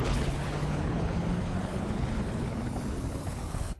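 Twin jet engines of an F/A-18 Super Hornet running at full power: a loud, steady rushing noise with a low hum and a thin high whine that both rise slowly in pitch. It cuts off suddenly just before the end.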